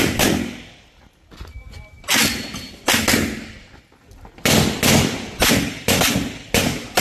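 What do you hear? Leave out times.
A handgun fired in a rapid string of about a dozen shots, mostly in quick pairs.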